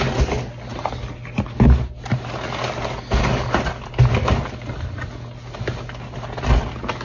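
Grocery packages being handled and set into a cardboard shipping box: a few dull knocks and thumps, the loudest about two seconds in, with light rustling between them.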